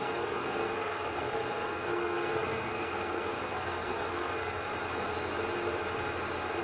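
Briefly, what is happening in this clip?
Bandsaw running steadily as its blade cuts through an oak board, a constant motor and blade noise with a steady hum.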